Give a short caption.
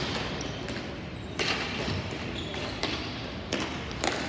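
Ball hockey play: a string of sharp, irregularly spaced knocks from sticks striking the plastic ball and the ball hitting the rink boards.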